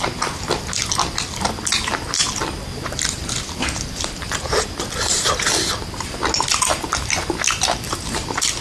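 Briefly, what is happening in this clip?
Close-up eating sounds: irregular crunchy bites, wet clicks and chewing of a curried chicken drumstick with rice, eaten by hand.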